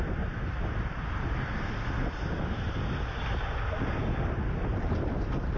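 Steady wind rushing over the microphone of a bicycle-mounted camera while riding, with a low buffeting rumble.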